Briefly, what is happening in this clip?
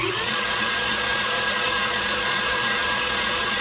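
KitchenAid stand mixer beating a creamed butter-and-sugar batter with vanilla just added, its motor giving a steady whine.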